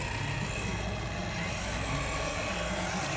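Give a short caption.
Radio-controlled scale model of a Caterpillar 785 haul truck running, a steady engine-like drone with a shifting whine as it drives.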